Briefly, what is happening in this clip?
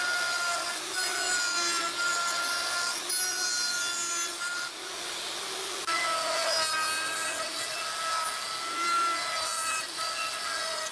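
A saw cutting wood in repeated passes.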